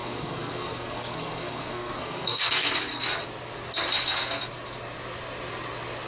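A small toy skittering and clattering across an empty bathtub as a cat bats it: two bursts of quick rattling clicks, about two and three and a half seconds in, with a couple of faint ticks before.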